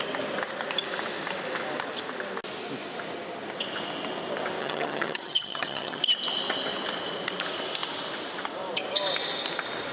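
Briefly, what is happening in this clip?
Table tennis ball clicking back and forth off bats and table in a rally, with sharp clicks coming throughout over steady background voice chatter in the hall.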